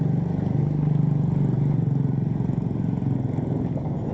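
Small motorcycle engine running steadily at low road speed.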